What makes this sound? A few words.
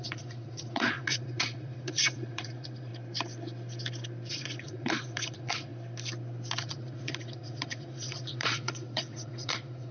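trading cards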